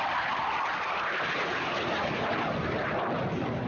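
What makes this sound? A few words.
jet aircraft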